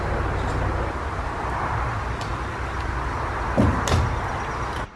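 Two sharp knocks about a third of a second apart, about four seconds in, from work on a wooden barn roof, over a steady outdoor rush with a low hum.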